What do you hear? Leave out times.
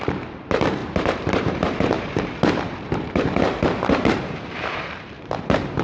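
Many aerial fireworks going off at once, a nearly unbroken barrage of overlapping bangs with a couple of short lulls.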